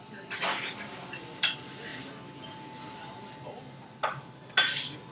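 A few sharp clicks and clinks over a steady room background: handling noise from the recording phone as it is picked up and moved.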